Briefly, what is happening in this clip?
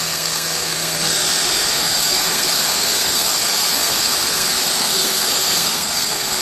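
Large sawmill saw cutting through a log amid running mill machinery: a steady high-pitched whine and hiss over a constant mechanical hum, stepping a little louder or quieter a few times.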